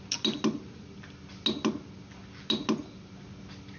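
Button clicks from the front keypad of a Kolver EDU 2AE/TOP/TA torque and angle controller, pressed three times about a second apart to scroll its menu. Each press is a quick double click.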